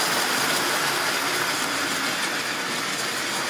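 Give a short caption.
Model railway train running on the track.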